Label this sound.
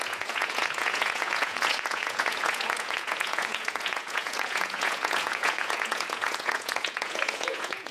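applause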